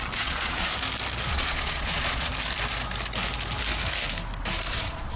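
Paper crackling and crinkling as it is fed into a small fire in a metal fire pit and catches, a dense run of fine snaps throughout.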